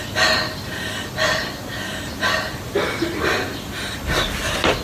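A woman breathing hard and forcefully, about one breath a second, while holding two kettlebells in the rack position to recover between reps of a long-cycle set. Near the end there is a single sharp click of the kettlebells.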